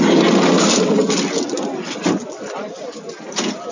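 Several people talking at once in the background, voices overlapping and loudest in the first second and a half, then quieter talk.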